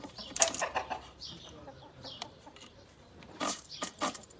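Birds calling in short chirps and clucks, mixed with a few clicks and knocks as a tape measure and handsaw are handled against a wooden slat.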